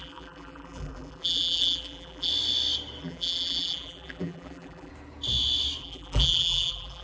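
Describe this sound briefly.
Building fire alarm sounding the temporal-three evacuation pattern.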